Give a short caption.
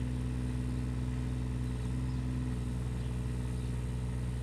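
Kubota KX41 mini excavator's diesel engine running steadily while the machine swings and works its boom.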